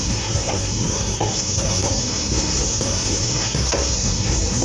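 Wooden spatula stirring and scraping fried elephant foot yam pieces and garlic, coated in pickle spice powder, around a nonstick pan, with light scraping ticks over a steady sizzle of the hot pan.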